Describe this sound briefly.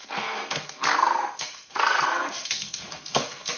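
A crow giving rolling, gurgling 'gorororo' calls, the sign of a crow excited by play.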